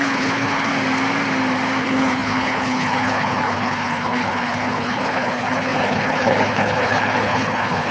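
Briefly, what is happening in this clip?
Jeep engine running steadily under load as it climbs a steep, muddy trail, its hum slowly fading as it pulls away.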